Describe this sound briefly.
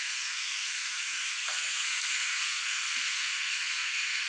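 Food sizzling in a hot frying pan: a steady hiss that sounds much like a running faucet.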